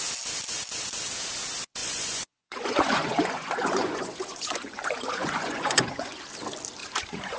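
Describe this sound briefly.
River water sloshing and lapping in irregular swells.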